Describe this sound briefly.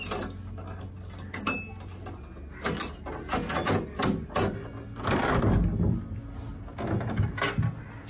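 A key turned in a large old brass door lock and the bolt worked.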